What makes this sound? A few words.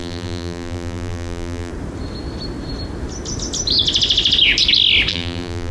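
songbird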